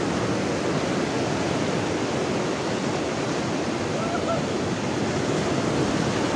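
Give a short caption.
Ocean surf breaking and washing up over a shallow sandy beach: a steady rush of waves and foam.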